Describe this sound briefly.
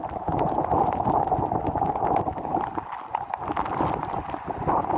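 Torrential rain driven by strong gusty wind: a steady rush with a dense run of small taps from drops striking close by, and wind buffeting the microphone.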